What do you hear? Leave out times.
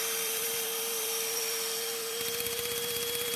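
Vacuum cleaner motor running with a steady high whine, its hose sucking on a Lego vacuum piston engine.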